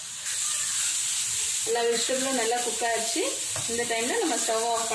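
Grated carrot, onion and tomato sizzling in oil in a frying pan as a wooden spatula stirs and scrapes it, with a loud wavering squeak from the spatula on the pan in two stretches from about one and a half seconds in.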